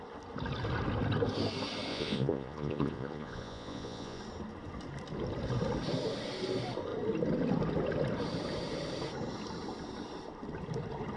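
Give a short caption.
A scuba diver breathing through a regulator underwater: a short hiss on each breath in.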